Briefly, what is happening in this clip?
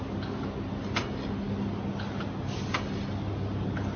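Vertical form-fill-seal granule packing machine running.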